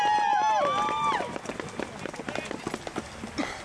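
Marching band brass and winds holding a loud sustained chord that cuts off about a second in, several parts falling in pitch as they release. After it come scattered irregular claps and clicks and a short shout near the end.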